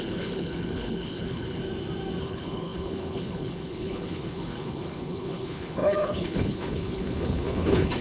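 Kobe Municipal Subway 1000-series train running, its IGBT-VVVF inverter motors whining with steady tones and slowly gliding pitch over the rumble of wheels on rail. A brief tone comes a little after five and a half seconds in, and two loud knocks near the end, the second the loudest.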